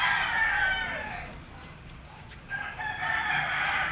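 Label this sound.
rooster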